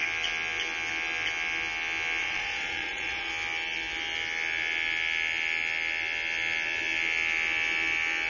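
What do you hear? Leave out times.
Cordless electric hair clippers running with a steady buzz while trimming the hair on the sides of the head around the ear.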